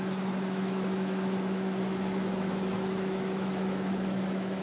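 Steady cabin noise of a car being driven: an even hum over road and engine noise.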